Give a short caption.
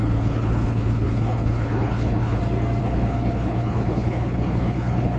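Gardner six-cylinder diesel engine of a Bristol RE bus, heard from inside the saloon while the bus is under way.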